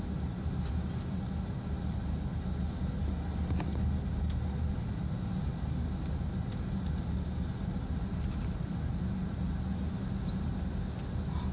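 Cabin noise of an Airbus A380 taxiing after landing: a steady low rumble from the engines and the rolling gear, with a few faint clicks.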